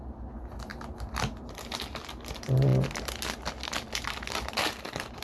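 Foil wrapper of a Panini Prizm trading-card pack crinkling and tearing as it is handled and opened: a run of sharp crackles, the loudest near the end.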